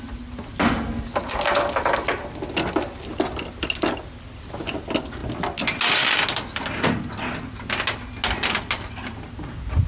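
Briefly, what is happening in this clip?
Steel load chains clanking and rattling against a trailer's deck as a skidder is chained down.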